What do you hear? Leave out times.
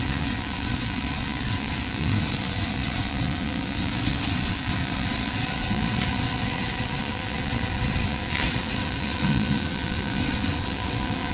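Hydraulic power pack of a 200-ton pillar-type hydraulic press: its electric motor and pump running with a steady hum.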